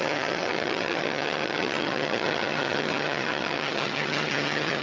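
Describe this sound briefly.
A mixed freight train of tank cars, boxcars and covered hoppers rolling past: the steady noise of steel wheels running on the rails, with a few clicks.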